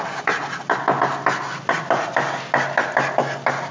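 Chalk writing on a blackboard: a quick, irregular run of sharp taps and short scrapes as the letters are formed, about four a second, over a faint low steady hum.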